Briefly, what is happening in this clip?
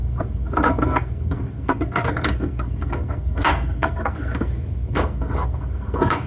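Irregular metallic scraping, clicks and clinks as a steel plate and washer on a string are pulled and worked up inside the car's chassis.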